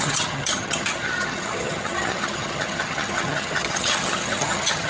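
A metal ladle clinking and scraping against a steel kadai as crab pieces are stirred through thick masala, with a few sharp clinks in the first second or so and more near the end.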